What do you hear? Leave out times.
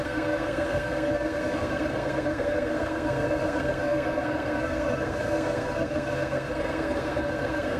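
Steady, loud droning rush of a flame and its hot exhaust blowing through a long metal exhaust pipe, with several steady tones ringing over the noise and no change throughout.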